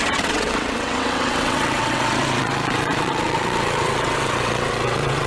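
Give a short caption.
Toro Snowmaster 724 QXE snowblower engine running under load as it clears deep, heavy, refrozen snow, with the rush of snow being thrown from the chute.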